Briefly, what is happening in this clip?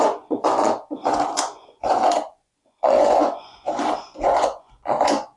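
Plastic scraper rubbed back and forth over hot-fix transfer tape laid on a rhinestone template, pressing the stones so they stick to the tape.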